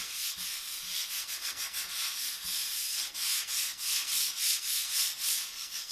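A foam sponge loaded with baking-soda paste scrubbing a smooth cabinet door, rasping in quick back-and-forth strokes that grow louder in the second half.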